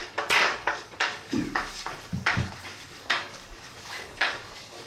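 Chalk on a blackboard as words are written: an irregular run of sharp taps and short scratching strokes, several a second.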